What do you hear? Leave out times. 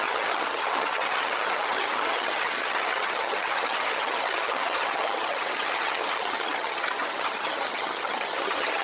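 Running water.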